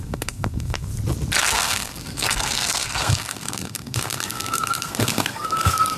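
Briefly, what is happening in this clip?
Steady crackling and snapping throughout.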